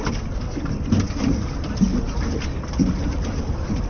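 Steady low rumble of wind and water on an open boat, with faint, indistinct voices now and then.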